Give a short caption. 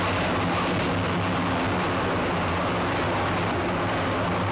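OT-90 armoured personnel carrier's diesel engine running steadily, a deep, even drone heard from inside the troop compartment.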